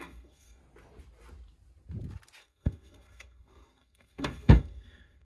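Knocks and thumps of things being handled at a small wooden cabinet and a hardcover picture book: a dull thump, then a sharp click, then two loud knocks in quick succession about four and a half seconds in.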